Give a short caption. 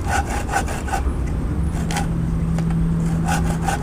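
Handmade bucksaw, a wooden frame tensioned with cord holding a steel blade, cutting through a log with quick, even back-and-forth strokes.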